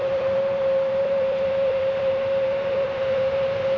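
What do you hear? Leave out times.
Jet engines of a Lufthansa narrow-body twin-jet airliner taxiing at low power: a steady whine with one strong held tone over a rushing noise.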